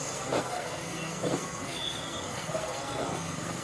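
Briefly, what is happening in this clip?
Handheld butane torch on a gas canister hissing steadily as its flame melts cheese on top of a clay cup, with a few brief background sounds.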